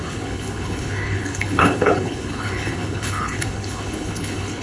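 A spatula stirring and scraping chilli-spice masala ingredients in a stainless steel mixer-grinder jar, with a few sharp clinks against the metal, the loudest a little under two seconds in, over a low steady hum.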